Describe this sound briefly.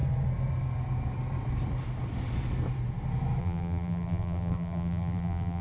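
Fishing boat's engine running steadily with a low drone, with a higher whine above it that wavers in pitch and comes and goes.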